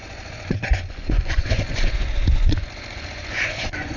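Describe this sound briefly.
Ural Tourist motorcycle's flat-twin engine running.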